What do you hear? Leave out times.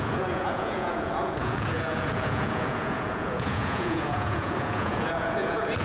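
A basketball bouncing on a hardwood gym floor, with indistinct voices in the background.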